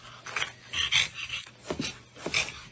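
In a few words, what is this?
dog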